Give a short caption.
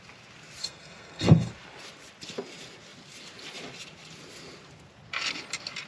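Clinks, scrapes and knocks of hand tools and a plastic oil filter housing being fitted to an engine block under a car.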